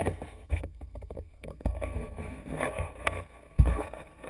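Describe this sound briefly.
A few soft knocks on the action camera's waterproof housing.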